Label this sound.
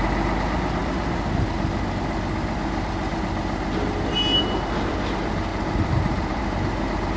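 truck engine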